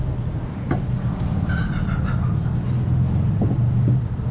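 A steady low engine-like hum throughout, with a light knock about a second in and a couple of faint taps later as a butcher's knife trims a goat leg on a wooden chopping block. A brief high-pitched call sounds in the middle.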